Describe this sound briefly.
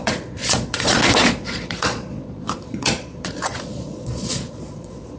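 A tarot deck being shuffled hand over hand.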